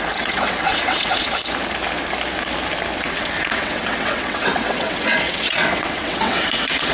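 Eggs frying in butter and oil in a cast iron skillet: a steady sizzle full of scattered pops and crackles as the edges of the whites brown and crisp. A metal slotted spatula scrapes and lifts around the egg edges against the pan.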